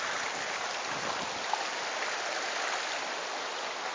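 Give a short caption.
Shallow mountain trout stream running steadily over rocks, its flow low from drought.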